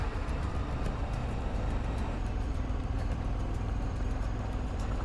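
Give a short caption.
KTM 1190 Adventure R's V-twin engine running steadily as the motorcycle comes down a steep gravel pass road, with wind rush and scattered sharp ticks from the tyres on gravel.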